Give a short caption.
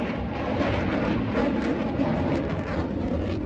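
Jet noise from a Dassault Rafale fighter's twin M88 turbofans during its display flight.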